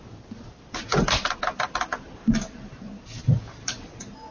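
Computer keyboard typing: a quick run of keystrokes about a second in, then a few scattered key taps, one sharper than the rest about halfway.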